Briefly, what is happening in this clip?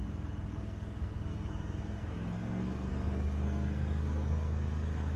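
Big-block V8 of a 1994 Chevy 3500 HD tow truck running and being revved under way.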